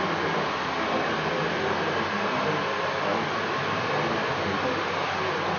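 Handheld hair dryer running steadily as hair is blow-dried into a pompadour, switched off at the very end.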